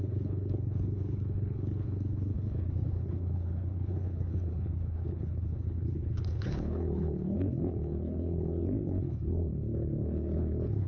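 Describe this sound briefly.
450cc single-cylinder four-stroke race ATV engine running hard through trail riding, its revs rising and falling with throttle and gear changes.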